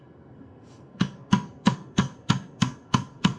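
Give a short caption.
Hammer tapping a shaft through a 1939 Ford transmission case.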